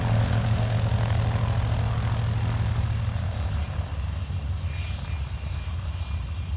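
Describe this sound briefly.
A PBY Catalina's two Pratt & Whitney R-1830 Twin Wasp radial engines running at taxi power as the flying boat taxis past, a steady propeller drone.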